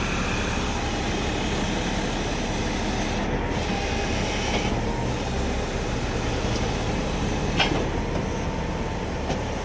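Heavy tow truck's diesel engine running steadily with a low rumble, a faint steady whine above it, and a single sharp click about seven and a half seconds in.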